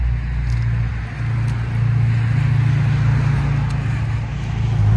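A motor vehicle engine idling with a steady low hum, with the rushing noise of road traffic swelling in the middle.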